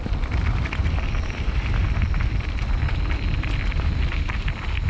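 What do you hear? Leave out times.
Mountain bike riding on a dirt trail: wind buffeting the microphone with a steady low rumble, over scattered ticks and rattles from the bike on rough ground.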